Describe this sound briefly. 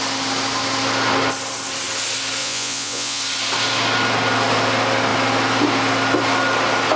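A 1993 Niigata HN100B horizontal machining center running, a steady mechanical hum and whine from its motors and pumps.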